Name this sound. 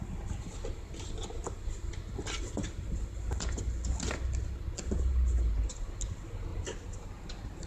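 handling noise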